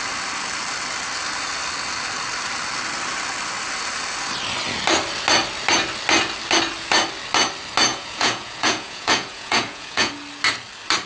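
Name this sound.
hammer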